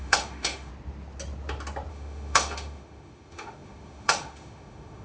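Sharp metallic clicks and taps of a hand wrench working bolts on a lawn tractor's frame, a few loud ones spaced irregularly among fainter ticks, over a low hum that stops about three seconds in.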